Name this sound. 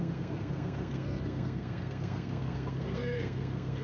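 car engine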